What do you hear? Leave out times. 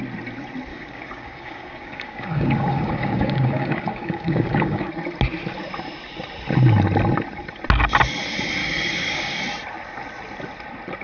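Scuba diver breathing through a regulator underwater: three long hisses of inhaled air through the demand valve, and between them repeated low, gurgling bursts of exhaled bubbles.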